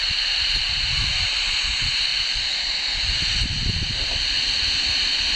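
Loud, steady static hiss from an unsquelched Harvard WT1 27 MHz CB walkie-talkie's speaker while it receives, cutting off abruptly near the end. The other station's transmission is at most faintly heard deep in the noise, too weak to make out.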